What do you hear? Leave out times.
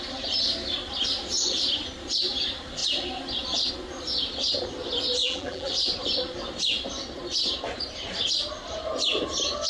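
Small birds chirping.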